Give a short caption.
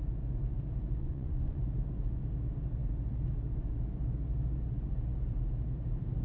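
A car driving along a road: a steady low rumble of engine and road noise, with no changes.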